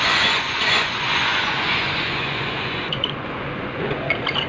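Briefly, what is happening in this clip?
Metal parts of a disassembled A/C compressor being scrubbed and swished in a basin of cleaning liquid.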